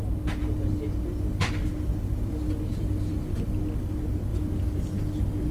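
Passenger train rolling along the track, heard from inside the carriage: a steady rumble with a constant hum, and two sharp clicks about a second apart near the start as the wheels pass over rail joints or points.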